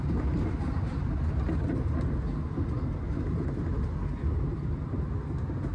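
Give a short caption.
Interior running noise of an Alstom NS-93 rubber-tyred metro train moving between stations.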